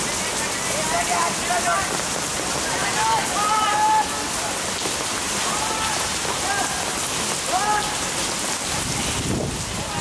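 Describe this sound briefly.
Heavy rain falling steadily.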